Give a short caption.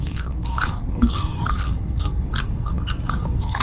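Plastic spoon scraping thick, iron-filings-laden glue out of a cup into borax solution.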